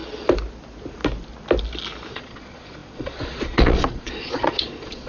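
Soft gulps and swallowing while drinking a thick green smoothie from a bottle, then a louder knock about three and a half seconds in as the bottle and box are handled.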